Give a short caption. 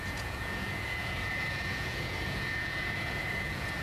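Airbus A320 airliner's jet engines running as it rolls along the runway after landing: a steady low rumble with a high, even whine held throughout.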